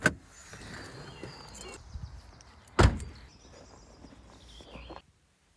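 Sounds from inside a car: two sharp clicks at the start and some rustling, then one loud thud about three seconds in. A quieter hum with a faint high tone follows and cuts off suddenly just after five seconds.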